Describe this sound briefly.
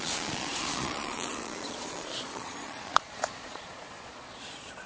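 Car driving along an asphalt street.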